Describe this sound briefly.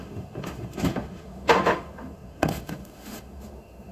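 Window air conditioner running with a steady low hum, with several knocks and rattles over it.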